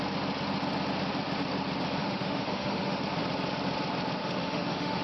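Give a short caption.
A Plymouth Valiant's slant-six engine, an inline six canted to one side, idling steadily, heard up close from the open engine bay.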